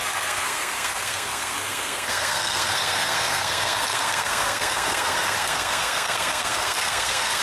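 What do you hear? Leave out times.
00 gauge model A4 locomotive running with its coaches on the layout: an even running hiss of the motor and wheels rolling on the rails, with no rhythm.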